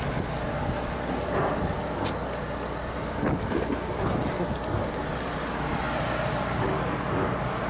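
Steady low hum of a ship's engines under a wash of wind and rushing sea, with a couple of brief knocks about one and a half and three and a half seconds in.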